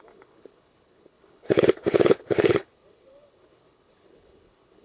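Airsoft rifle firing three short full-auto bursts in quick succession, about two seconds in, each a fast rattle of shots.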